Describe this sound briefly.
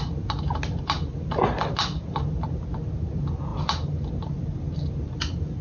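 Irregular small clicks and short scrapes of a screw being turned in by hand with a screwdriver into a prop's support pole, over a faint steady low hum.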